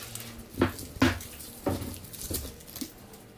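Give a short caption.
Intermittent close-up handling sounds of crepe-making on a griddle: sharp taps and knocks of utensils, short bursts of rustling and scraping, with quiet gaps between.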